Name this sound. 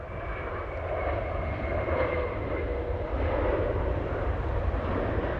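jet engine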